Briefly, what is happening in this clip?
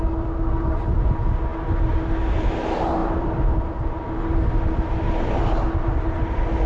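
Wind rumble and road noise from riding an electric bike on a street, with a steady whine throughout.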